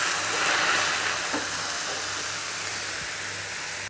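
Cold milk hitting hot melted sugar caramel in a pan, sizzling and hissing as it foams and boils up. The hiss is loudest about a second in and slowly eases off.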